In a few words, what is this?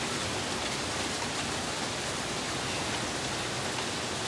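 rain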